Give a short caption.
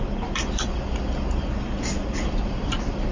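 Close-miked eating sounds: wet mouth clicks and smacks while chewing rice eaten by hand.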